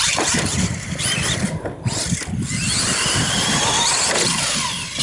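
Radio-controlled monster truck running on a dirt track, its motor and gears whining up and down in pitch as the throttle is worked, with tires churning over dirt. There is a thump about half a second in as it lands from a jump.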